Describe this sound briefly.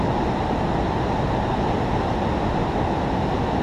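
Steady rush of river water pouring over and below a spillway, an even, unbroken noise.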